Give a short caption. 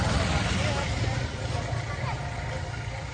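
Tractor diesel engines running steadily at work, a low, even engine note.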